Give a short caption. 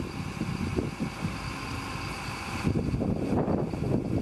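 Truck engine running to power a lorry-mounted HIAB crane.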